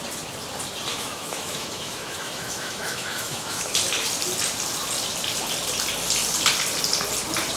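Mineral spring water trickling and splashing, a steady spatter of small drops and splashes that grows louder about three and a half seconds in.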